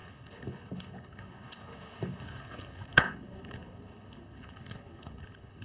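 Kitchen objects being handled: light knocks and rustles, with one sharp clink about halfway through.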